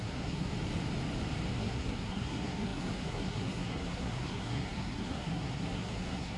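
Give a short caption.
Steady rush of water from the Horseshoe Falls at Niagara and the rapids pouring over its brink: a deep, constant noise with no breaks.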